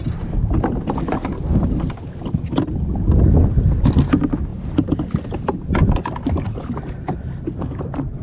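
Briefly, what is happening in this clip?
Knocks and handling noises on a jet ski's deck, with water slapping the hull and wind buffeting the microphone.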